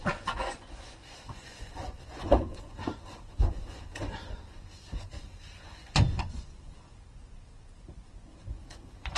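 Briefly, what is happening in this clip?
Plastic fuel tank of a 2002 Ford Windstar knocking and scraping against the underbody as it is worked loose and lowered on a jack. Irregular knocks are scattered through, a few of them sharper.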